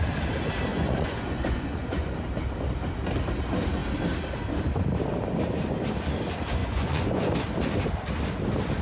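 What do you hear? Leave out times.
Freight cars of a long CSX manifest train rolling past close by: a steady rumble of steel wheels on rail, with clacks and knocks here and there as the wheels pass.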